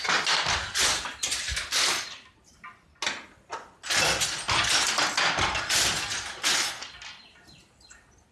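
Wooden handloom with a punched-card attachment clattering and sliding: quick scraping knocks in two runs, with a pause between them and a quieter stretch near the end.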